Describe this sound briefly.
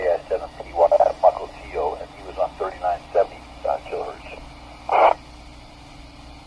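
A ham operator's voice coming through a QYT KT-WP12 mobile radio's speaker, thin and band-limited like received radio audio.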